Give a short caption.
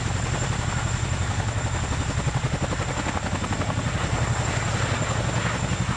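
Boeing CH-47 Chinook tandem-rotor helicopter hovering low and coming in to land. Its two rotors make a steady, fast chop over its twin turboshaft engines, with a high steady whine.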